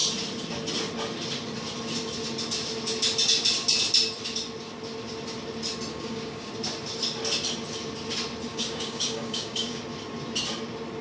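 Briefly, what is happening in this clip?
Steady mechanical hum of a motor running.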